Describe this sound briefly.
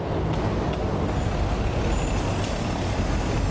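Steady outdoor street traffic noise.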